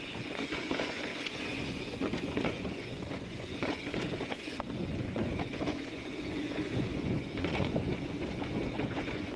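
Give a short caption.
Mountain bike riding over a rocky dirt singletrack: continuous rolling noise with frequent clicks and rattles as the bike hits rocks and bumps.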